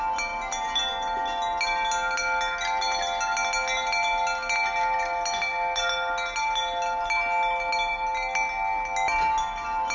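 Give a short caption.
Wind chimes tinkling over a bed of long-ringing tones at fixed pitches.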